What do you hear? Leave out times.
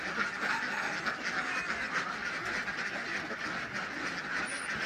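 A flock of white Pekin ducks quacking in a dense, continuous chorus while they feed together.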